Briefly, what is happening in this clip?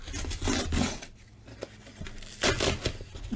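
Cardboard of a glued-and-taped USPS Priority Mail box being torn and pulled apart by hand, with scraping rips.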